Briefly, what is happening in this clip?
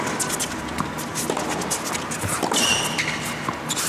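Tennis rally on an indoor hard court.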